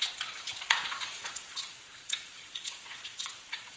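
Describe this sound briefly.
Bull terrier chewing raw carrot.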